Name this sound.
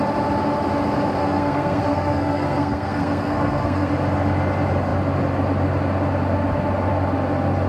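electric locomotive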